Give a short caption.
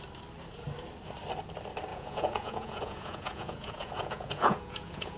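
Handling noise from a Porst Uniflex SLR camera being turned over in the hands: light rustling and small clicks of metal and leatherette body against fingers.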